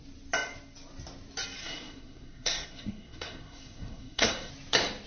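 Steel spoon scraping and clanking against a metal kadai while stirring, then a perforated steel colander knocking against the pan's rim as cooked rice is pushed out of it with the spoon: about eight separate metal clatters, the loudest near the end, over a steady low hum.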